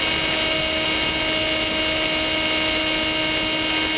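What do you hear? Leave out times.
Skywalker FPV plane's electric motor and propeller running at a steady high pitch, heard from the onboard camera over a steady rush of air.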